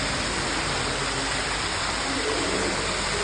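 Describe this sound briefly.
Steady rushing hiss.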